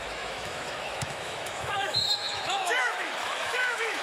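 Arena crowd noise during live basketball play, with the ball bouncing on the hardwood court and short high squeaks in the second half, typical of sneakers on the floor.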